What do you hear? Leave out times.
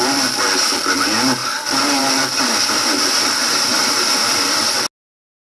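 FM tuner receiving a distant station, HRT HR1 on 94.9 MHz from 594 km away, at the edge of reception: a talk broadcast is faint beneath heavy steady hiss.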